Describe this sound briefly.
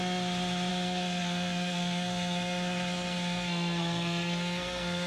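Two-stroke chainsaw running hard with a rough, lower pitch.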